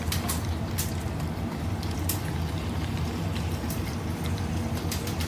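A small dog eating from a ceramic bowl: irregular wet chewing and sharp clicks of food and teeth against the bowl, over a steady low hum.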